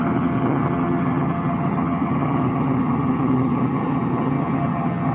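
RMS Queen Mary 2's ship's whistle sounding one long, steady, deep blast.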